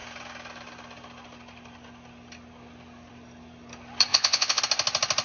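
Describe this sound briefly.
Jackhammer pounding into hard clay soil in a rapid, even hammering.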